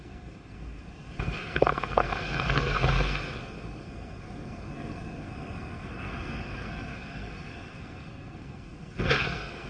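Surf washing up a sandy beach close to the microphone. About a second in, a wash of foam comes in with a hiss and crackle for about two seconds. A softer swell follows, and a sudden rush near the end fades away quickly.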